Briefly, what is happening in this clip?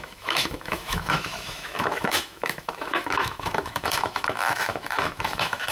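Stiff clear plastic toy blister packaging with a cardboard backing crinkling and crackling as it is pried and torn open by hand, with many irregular sharp cracks.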